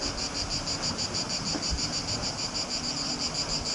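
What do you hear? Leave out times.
Steady high-pitched chorus of insects.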